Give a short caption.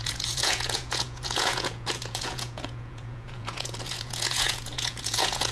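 Foil wrappers of Panini Select basketball card packs crinkling and crackling on and off as the packs are torn open and handled. A steady low hum runs underneath.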